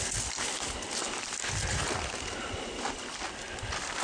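A few soft, irregular crunches of footsteps on dry, tilled soil and crop stubble.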